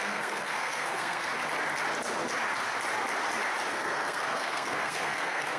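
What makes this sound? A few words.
applause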